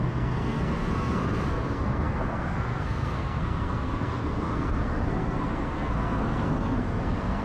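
Road traffic on a busy street: a steady rush of passing cars' tyres and engines, swelling and easing as vehicles go by. A nearby engine's low hum fades out about a second in.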